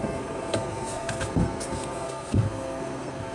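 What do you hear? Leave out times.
Light clicks and knocks of a sheet-metal DVD player chassis and its disc-loading mechanism being handled and fitted together, with a few sharper knocks scattered through.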